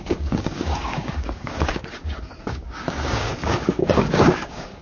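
A long cardboard box being opened by hand: the flaps rustle and scrape, with irregular knocks and taps.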